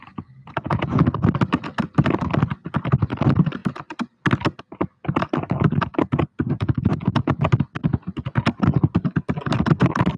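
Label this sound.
keyboard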